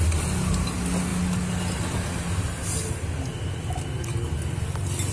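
A steady low engine hum, with a few faint clicks of a fork and spoon against a ceramic bowl.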